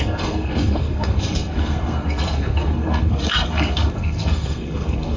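Close-miked eating sounds: wet chewing and small mouth clicks from pizza and a shawarma wrap being eaten, with one sharper lip smack about three and a half seconds in. A steady low hum runs underneath.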